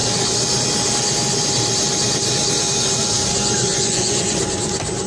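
Helicopter turbine engine and rotor running steadily: a constant high whine over a fast, even rotor flutter.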